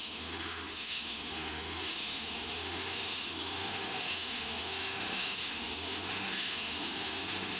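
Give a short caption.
Brush cutter engine running at high speed, its metal blade chopping dried grass into chaff.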